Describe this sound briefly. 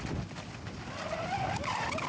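Lehner brushless electric motor of an RC racing catamaran whining at speed, its pitch wavering up and down.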